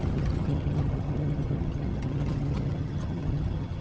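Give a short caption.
A car driving on a packed-snow road, heard from inside the cabin.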